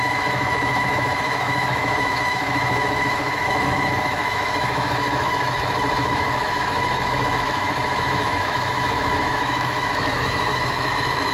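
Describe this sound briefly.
Milling machine spindle running an 8 mm ball-nose end mill: a steady motor whine with a higher overtone.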